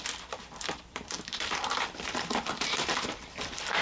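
Plastic packaging bag crinkling and rustling in irregular crackles as it is opened and handled.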